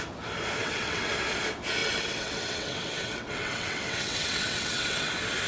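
A man breathing deeply and audibly in long, slow breaths with short pauses between them, the last breath longer than the rest. These are deliberate breaths taken to come out of a channeling trance.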